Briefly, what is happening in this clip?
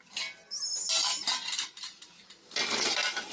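A metal ladle scooping food and clinking and scraping against stainless steel bowls and a pot, in irregular bursts of clatter with short pauses between.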